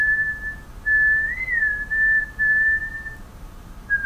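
Slow whistling in long held notes near one pitch, broken once and bending briefly upward. After a pause, a new note drops lower and holds near the end.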